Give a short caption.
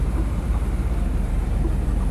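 A 4x4 combine harvester running steadily while harvesting, heard from on the machine: a loud, even engine hum.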